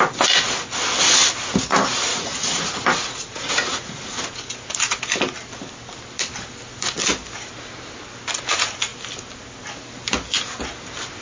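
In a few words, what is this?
woodworking handling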